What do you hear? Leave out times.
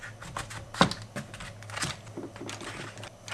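Chrome sockets and a ratchet clicking and clinking as they are set by hand into a foam inlay in a metal tool case.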